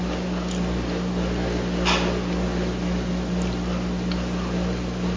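Steady low hum of a running washing machine and clothes dryer, with small clicks of chewing and a brief crunch about one and a half seconds in.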